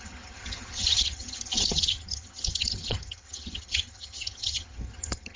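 Close-miked ASMR trigger sounds: a stream of soft, wet clicks and crackles with a few sharper drip-like pops.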